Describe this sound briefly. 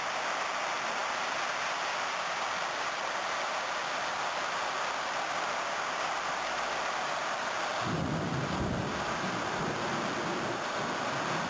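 Heavy tropical rain pouring down in a steady, loud hiss on foliage and roofs, with the wind thrashing the trees.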